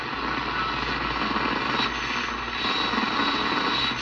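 Zenith 6S229 tube radio's loudspeaker giving steady AM-band static and hiss as the dial is turned between stations, with a faint high whistle about two seconds in.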